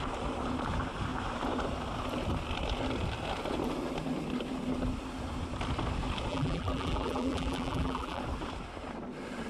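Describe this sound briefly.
Mountain bike riding down a dirt singletrack: tyres rolling over dirt and rocks and the bike rattling over bumps, with wind buffeting the microphone throughout.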